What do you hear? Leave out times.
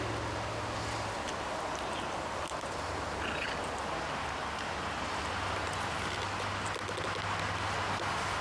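Cat chewing and crunching a small mouse: scattered small clicks and cracks.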